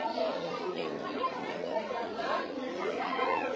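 Chatter of several voices talking at once.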